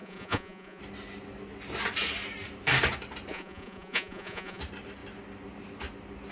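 Handling noise from a laptop motherboard and its metal top case being moved and fitted together on a workbench: scattered clicks and knocks, the loudest about two and a half seconds in, with a brief scrape just before it. A steady low hum runs underneath.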